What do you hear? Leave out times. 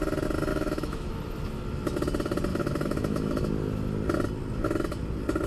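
Kawasaki Ninja 150RR's two-stroke single-cylinder engine under way, its pitch rising and falling repeatedly as the throttle is worked.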